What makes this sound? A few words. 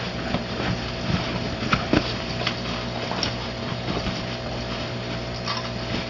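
hum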